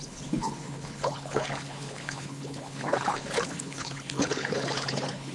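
Kayak paddle dipping and splashing in still swamp water, irregular clusters of splashes and drips every second or so, over a faint steady low hum.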